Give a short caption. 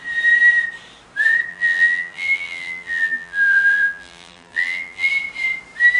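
A person whistling a slow tune in short phrases.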